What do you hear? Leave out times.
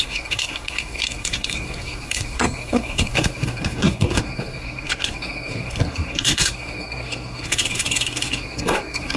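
Metal clinking and knocking as a homemade steel sliding carriage with bolted ball-bearing rollers is handled, its bolts worked with a tool, and it is fitted onto its steel rail.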